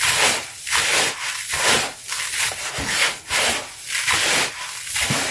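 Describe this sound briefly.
Gloved hands rubbing and scrunching coarse bath salts mixed with dried rose petals in a plastic bowl.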